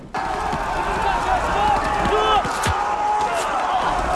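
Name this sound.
explosion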